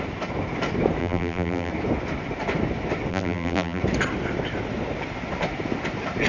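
Railway coaches running along the track, heard from an open coach window: a steady rumble of the wheels with irregular clicks over the rail joints and a few sharper clicks.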